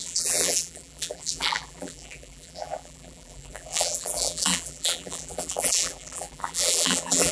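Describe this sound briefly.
Eating at a table: metal spoons and chopsticks clinking and scraping against bowls and a pan, with scattered chewing and noodle-slurping sounds.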